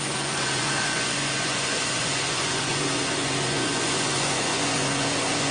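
Steady hum and rushing hiss of a running gas burner and its blower, with a second, higher hum joining about two and a half seconds in.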